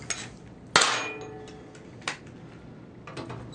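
A loose steel part striking the metal workbench: one sharp, ringing metallic clang about half a second in, with lighter clinks before and after it.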